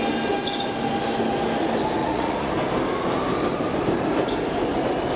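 New York City subway train running on the rails, a steady loud rush with a whine that rises in pitch from about a second in, typical of the traction motors as the train picks up speed.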